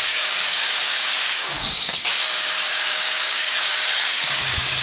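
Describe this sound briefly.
Milling machine with an end mill cutting steel: an uneven machining noise with a faint steady hum.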